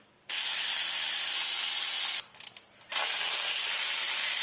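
Cordless electric ratchet with a 12 mm deep socket and extension running in two spells of about two seconds each, unscrewing the upper intake manifold bolts. A few light clicks come between the two runs.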